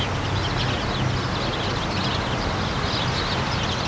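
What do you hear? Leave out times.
Park ambience: the steady rush of a lake fountain's water jets, with many small birds chirping over it and a low hum of distant city traffic.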